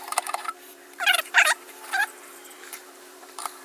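A high-pitched, squeaky, chipmunk-like voice, speech that has been sped up, in three short bursts, with a faint steady hum beneath it.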